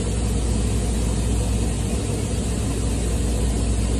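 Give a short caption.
Steady low mechanical rumble and hum, unchanging throughout, with no birdsong standing out.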